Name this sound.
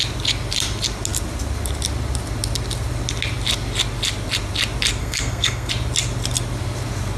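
screwdriver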